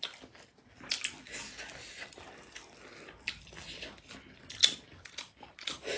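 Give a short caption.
Two people chewing mouthfuls of biryani and buffalo meat eaten by hand: many small, scattered mouth clicks and smacks.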